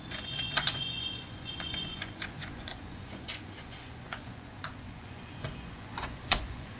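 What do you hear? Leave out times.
Irregular sharp clicks and taps of a small screwdriver and tiny screws against a laptop's plastic screen bezel as the bezel screws are taken out.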